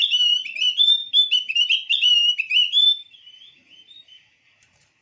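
Javan grey-throated white-eye (opior jawa) calling: a rapid run of loud chirping notes for about three and a half seconds that then trails off. It is the call used to challenge a rival into answering. A single click near the end.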